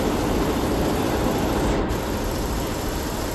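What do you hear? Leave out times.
Multi-head computerized embroidery machine running, a steady mechanical whirr of many stitching heads working at once.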